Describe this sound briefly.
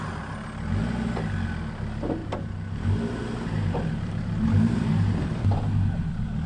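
Mazda BT-50 ute engines under load, revving up and easing off as the trucks crawl up a steep, rutted dirt climb.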